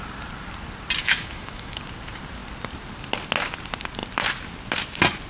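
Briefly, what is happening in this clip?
Sharp, irregular knocks and cracks of a long-handled tool striking burning pallet wood, about a dozen blows in all.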